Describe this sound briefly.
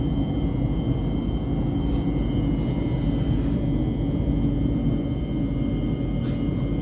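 Cabin sound of a Thameslink Class 700 electric train on the move: a steady low rumble from the running gear, with thin, steady high whining tones from the traction equipment.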